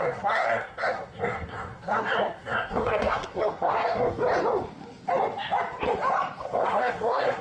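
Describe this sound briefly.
Dog barking and yipping in rapid, nearly unbroken series.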